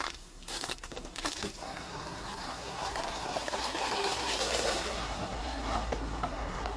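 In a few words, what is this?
car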